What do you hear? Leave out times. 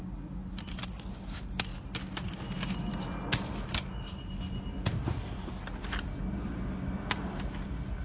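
Plastic CD jewel cases being handled and moved about: scattered clicks and clacks with a few sharper knocks, over a low steady hum.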